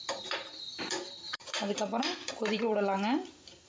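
Metal ladle clinking and scraping against a stainless-steel pan while stirring a thick curry, with a few sharp clinks in the first second and a half.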